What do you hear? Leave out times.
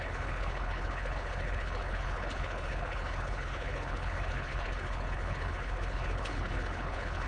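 John Deere 544G wheel loader's diesel engine idling steadily.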